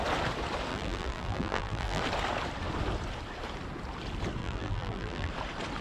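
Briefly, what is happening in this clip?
Wind buffeting the microphone in uneven gusts over the wash of sea waves.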